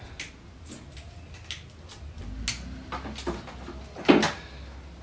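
Metal intake pipe, silicone hose and cone air filter being handled and pushed together during fitting: scattered clicks and light knocks, with one louder knock a little over three and a half seconds in, over a steady low hum.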